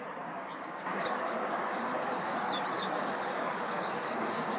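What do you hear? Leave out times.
A flock of vinous-throated parrotbills calling, a run of quick, high twittering chirps over a steady background hiss.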